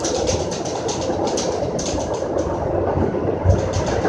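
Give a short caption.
Metra commuter train car running on the rails, heard from inside the car.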